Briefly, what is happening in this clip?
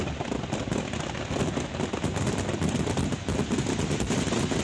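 Aerial fireworks going off in a dense barrage.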